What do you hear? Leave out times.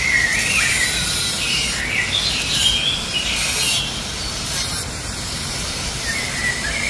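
Outdoor background noise with a steady hiss, broken by a few short bird chirps.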